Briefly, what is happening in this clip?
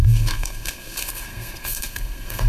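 Hockey trading-card pack wrapper being torn open and crinkled by hand, with cards handled and shuffled. It starts as faint handling clicks.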